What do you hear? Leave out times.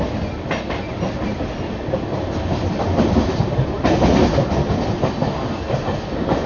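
Train running along the track: a steady rumble of wheels on rails.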